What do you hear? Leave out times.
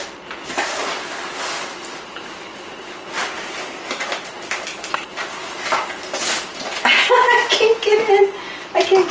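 Packing tape being pulled off a cardboard box and the box flaps opened: a run of short scrapes, rips and rustles of cardboard. A woman's voice murmurs briefly a few times in between.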